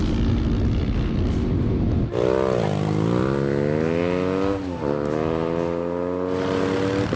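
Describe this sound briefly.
Motorcycle riding.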